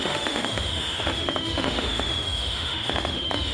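Fireworks going off: a dense run of crackling pops and cracks over a low rumble, with a high whistle that falls in pitch and repeats about once a second.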